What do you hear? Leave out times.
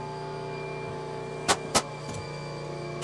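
Pneumatic nailer driving nails into a 2x4 wall frame: three pairs of sharp shots.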